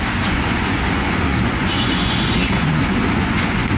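Steady background noise with a low rumble and hiss, and two faint sharp clicks in the second half.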